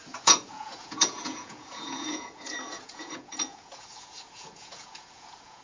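A few sharp metallic clicks and clinks as a steel shaft is loosened and drawn out of a stopped lathe's three-jaw chuck, one of them ringing briefly, then faint handling noise.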